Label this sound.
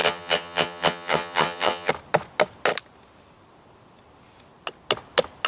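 hatchet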